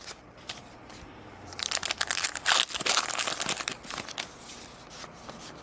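A stack of paper baseball cards being flipped through by hand, the card stock sliding and rubbing against itself. A louder, denser crinkling rustle runs from about two to four seconds in.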